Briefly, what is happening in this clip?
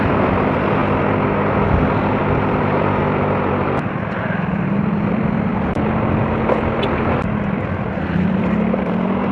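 Motor scooter engine running while being ridden through traffic, its pitch rising and falling with the throttle, under a steady rush of wind on the microphone.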